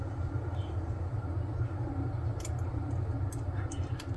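A few small, sharp clicks of a plastic Nendoroid figure's parts being handled and fitted together, over a steady low rumble.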